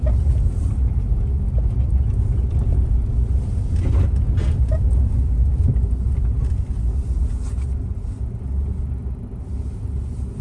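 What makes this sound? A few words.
car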